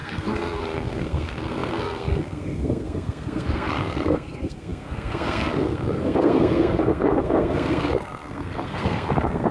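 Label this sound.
kite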